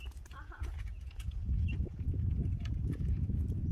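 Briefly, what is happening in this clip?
A long cane pole clicking and knocking against the branches of a guamúchil tree as pods are cut down. A low rumble runs under most of it.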